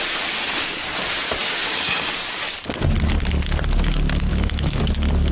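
A steady hiss with scattered crackles. About three seconds in, a loud, low, steady drone starts abruptly, with fast irregular clicking over it.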